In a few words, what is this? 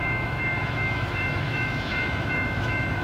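crossing bell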